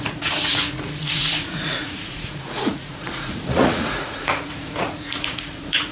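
Clothes rustling and footsteps as a person moves in and drops into an upholstered armchair, with a dull thump about three and a half seconds in, then a few sharp light clicks, over a faint steady low hum.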